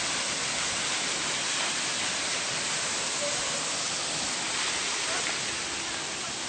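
Steady rushing of water from a rainforest creek and waterfall: an even, unbroken hiss that cuts in just after the start.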